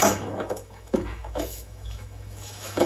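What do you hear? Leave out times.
Handling noise from a Ninja Foodi multicooker being unpacked: scattered light clicks and knocks of hands on its plastic lid and the cardboard packing insert in the pot.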